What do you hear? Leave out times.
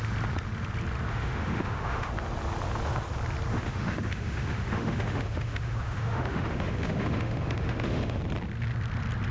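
Wind buffeting the microphone over the steady hum of a Carbon-Z Cessna 150 RC model's electric motor and propeller.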